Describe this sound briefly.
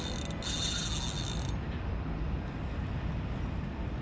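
Fishing reel's drag buzzing out in about five short high-pitched bursts as a hooked barramundi runs and takes line, over a steady low rumble.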